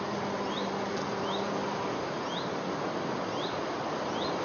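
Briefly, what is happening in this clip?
Honeybee buzzing among flowers, its wing hum coming and going over a steady outdoor hiss.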